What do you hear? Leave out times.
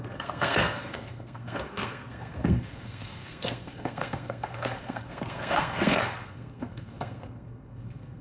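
Handling noise of a small cardboard box being unpacked: sharp taps and knocks of the box against the table, with scraping and rustling as a battery charger and its cord are pulled out.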